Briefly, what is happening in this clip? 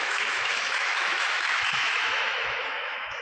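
Audience applauding.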